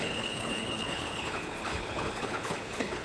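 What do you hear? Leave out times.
New York City Subway train pulling out and moving away.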